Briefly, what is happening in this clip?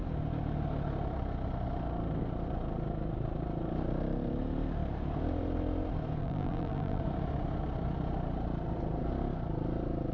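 Dual-sport motorcycle engine running under way. Its pitch rises and drops back several times, as with throttle and gear changes.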